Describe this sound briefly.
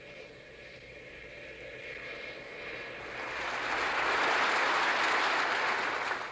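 Jet airliner engines.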